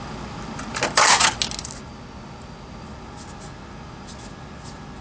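Hexagon craft punch pressed through cardstock: a short cluster of sharp snaps and clicks about a second in as it cuts out a hexagon, followed by a few faint clicks.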